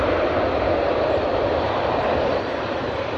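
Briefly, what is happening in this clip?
Airbus A330-200 jet engines at takeoff thrust as the airliner rolls, lifts off and climbs away.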